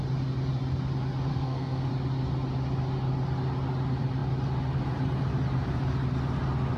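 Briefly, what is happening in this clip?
A steady low mechanical hum with a couple of fainter higher overtones runs throughout.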